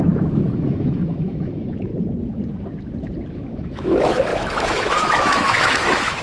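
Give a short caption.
Muffled underwater sound of moving water, low and swelling in waves.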